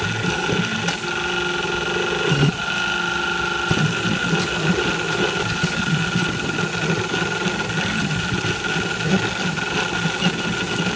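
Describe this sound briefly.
M3D Micro 3D printer running a print: its stepper motors whine as the print head moves.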